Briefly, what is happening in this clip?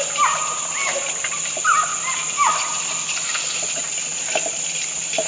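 Birds calling again and again in short hooked notes, over a steady high insect drone, with scattered light clicks and knocks.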